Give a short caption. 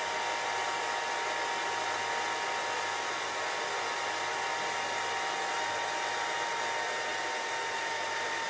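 Steady white noise: an even, unbroken rushing hiss.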